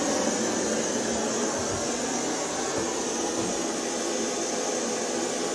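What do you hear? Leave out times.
Steady rushing noise throughout, with a few faint low thuds.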